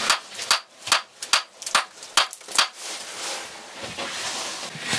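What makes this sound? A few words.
rock digging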